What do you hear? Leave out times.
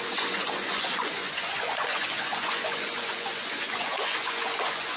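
Outdoor field ambience: a steady background hiss with a faint, high, steady tone, dotted throughout with many short clicks and chirps.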